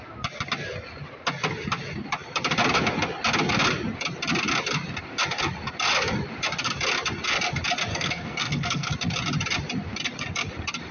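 Firecrackers packed inside burning Dussehra effigies going off in a dense, rapid crackle of sharp bangs. They start about half a second in and thin out near the end.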